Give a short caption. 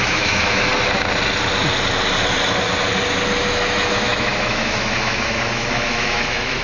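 Air ambulance helicopter flying low overhead and away, its rotor and turbine engines running steadily.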